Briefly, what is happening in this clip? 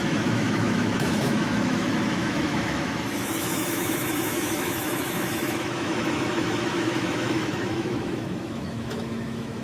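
Metal lathe running while a hand file is worked against the spinning steel truck drop spindle, a steady rasping over the lathe's hum.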